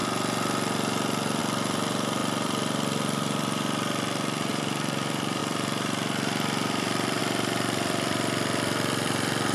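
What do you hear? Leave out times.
A small engine running steadily at a constant speed.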